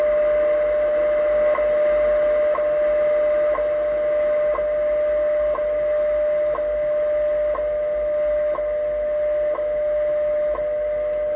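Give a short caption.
The WWV time signal on 25 MHz, received in AM on a Yaesu FTdx10 transceiver.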